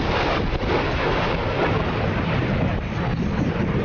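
Dassault Rafale C fighter jet's twin Snecma M88 turbofans at high power during a display pass, a loud jet roar that eases slightly about three seconds in.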